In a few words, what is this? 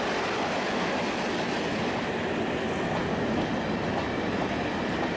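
freight train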